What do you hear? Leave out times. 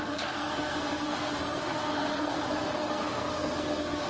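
CAT 320C excavator's diesel engine running steadily under working load as the boom and bucket dig, with a thin steady whine over the engine note.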